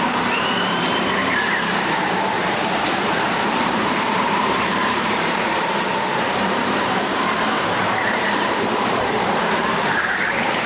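Several go-karts racing through the turns of a kart track, their small engines running steadily, with higher whining notes rising and falling as the karts pass.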